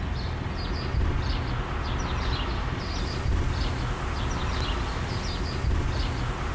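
Outdoor street ambience: small birds chirping repeatedly in short, falling notes over a steady low rumble, with a few brief low thumps.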